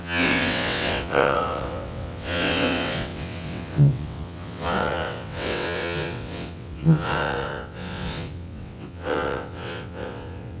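A man breathing hard in heavy, gasping breaths about every second or two, with two short grunts in the middle.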